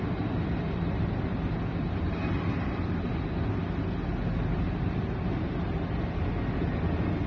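Steady rumble of heavy port machinery running: the portal crane slewing its empty grab and a truck's engine below the hopper. A constant low hum runs under even noise throughout.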